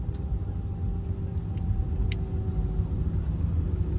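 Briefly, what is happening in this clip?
Airbus A319's landing rollout heard from the passenger cabin: a heavy rumble of the wheels on the runway and the CFM56 engines as the jet decelerates. The rumble eases off about half-way through as the aircraft slows, leaving a steadier engine hum with faint whining tones.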